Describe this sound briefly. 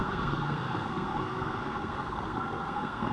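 Steady rush of airflow past a hang glider in flight, buffeting the glider-mounted microphone, with a few light clicks.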